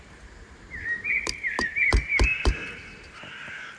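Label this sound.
hand saw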